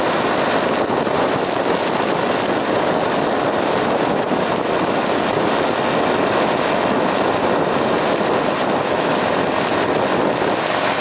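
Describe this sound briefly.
Steady wind rush on the microphone of a motorcycle moving at road speed, with the Yamaha Serow 250's air-cooled single-cylinder engine running underneath.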